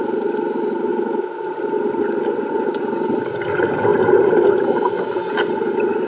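Underwater ambience heard through a camera housing: a steady muffled hiss and hum, with scuba regulator exhaust bubbles gurgling and swelling around the middle.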